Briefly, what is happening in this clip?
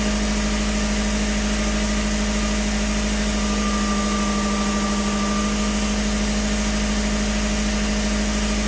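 Ford Laser TX3's 1.6-litre turbocharged B6T four-cylinder starting for the first time after about eight months laid up.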